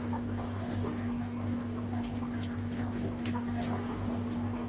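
Water trickling and dripping in aquarium tanks, with small scattered drips over a steady electric hum that pulses low underneath, typical of aquarium filters and air pumps running.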